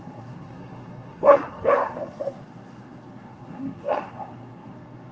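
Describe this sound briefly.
Dogs barking: sharp barks in irregular bursts, often two in quick succession.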